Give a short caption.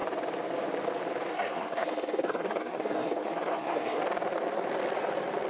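A helicopter with a load slung beneath it comes closer.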